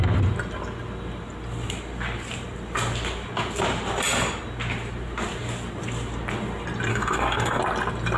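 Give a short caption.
Blended lemon and mint juice pouring in a stream through a fine-mesh strainer into a glass pitcher, splashing and trickling for over half the clip.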